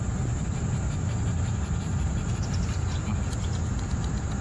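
Steady high-pitched insect chirring over a low rumble, with a few faint ticks near the end.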